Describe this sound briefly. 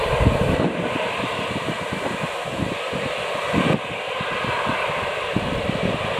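Jet airliner engines, a loud steady rushing noise with thin whining tones. It swells and eases several times.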